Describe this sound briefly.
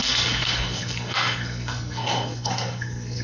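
Rhodesian Ridgeback mix sniffing and snuffling at a wooden floor, nose down, in a few short noisy bursts.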